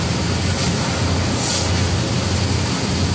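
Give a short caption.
Oxy-fuel cutting torch hissing steadily as it cuts through steel well casing, over a steady low machine hum.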